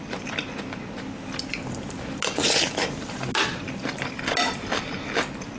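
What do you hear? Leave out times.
Close-miked eating: a metal spoon clinking and scraping against a dish in sharp, irregular clicks, between bouts of chewing seafood rice bowl.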